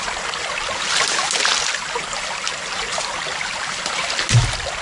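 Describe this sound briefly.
Creek water running and trickling through a beaver dam.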